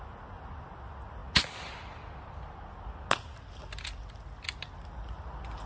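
Two sharp cracks from a PCP air rifle firing at a block of ice, about two seconds apart, the first the loudest with a brief ringing tail. A few lighter clicks follow.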